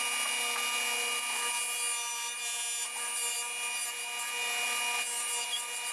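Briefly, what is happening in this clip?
Table saw running with a steady whine while its blade nibbles at a firewood chunk that is rolled by hand across it, cutting a tenon a little at a time.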